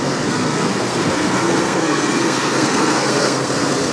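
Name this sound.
jet ski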